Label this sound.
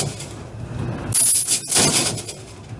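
electric train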